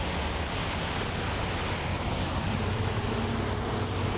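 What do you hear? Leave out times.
Steady rushing water noise of vehicles driving through knee-deep floodwater, throwing up spray.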